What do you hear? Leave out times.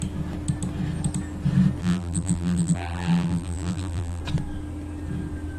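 Scattered light clicks of a computer mouse, some close together and some spread out, over a faint steady low hum.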